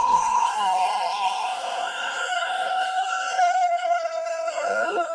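A group of people shouting one long, held yell of triumph, the high note sliding slowly down in pitch; one voice trails off downward near the end while another keeps holding.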